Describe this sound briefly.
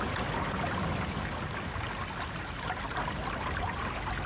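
Shallow stream running over stones, a steady trickling and splashing of water.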